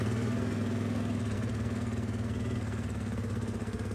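Beta 390 RR-S single-cylinder four-stroke engine idling steadily just after starting, run to warm it up before an oil change.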